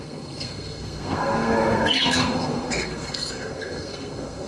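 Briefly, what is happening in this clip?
Pet budgerigars chattering softly: scattered short, high chirps.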